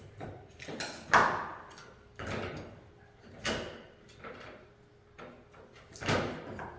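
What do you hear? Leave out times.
A run of irregular knocks and clatters from objects being handled and set down.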